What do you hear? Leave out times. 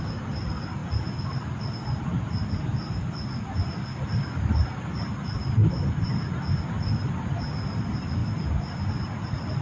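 Night insects chirping in a steady high-pitched pulse, over a low, uneven rumbling background noise.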